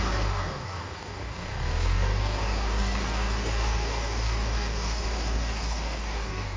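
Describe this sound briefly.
Backhoe loader's diesel engine running hard under load as the front bucket pushes into and lifts soil.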